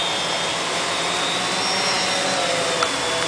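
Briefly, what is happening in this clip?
CX-20 quadcopter hovering low, its electric motors and propellers giving a steady whine whose pitch wavers slightly as the motors adjust speed.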